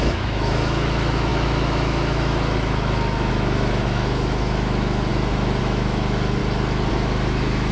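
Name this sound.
lawn mower engine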